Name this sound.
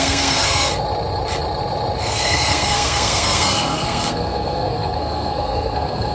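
RC excavator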